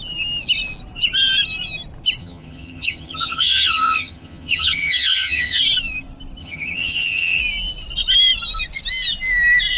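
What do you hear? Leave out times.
Flock of lesser whistling ducks calling: dense runs of short, high-pitched chirping whistles, overlapping and coming in bursts.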